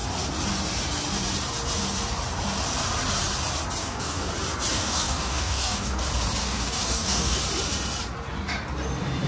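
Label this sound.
truck engine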